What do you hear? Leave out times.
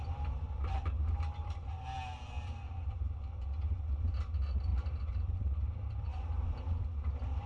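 Competition car's engine heard from inside the stripped cabin during an autocross run, its pitch rising and falling repeatedly as the driver accelerates and lifts between corners, over a heavy low drone.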